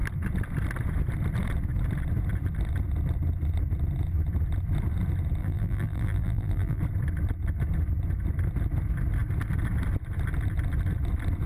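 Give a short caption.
Steel roller coaster train running through its course: loud, steady rumble of the wheels on the track, mixed with wind rushing past the car-mounted camera.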